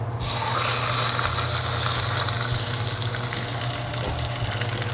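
Whole branzino laid into hot canola oil in a nonstick pan, setting off a sudden sizzle of frying that slowly eases over the next few seconds.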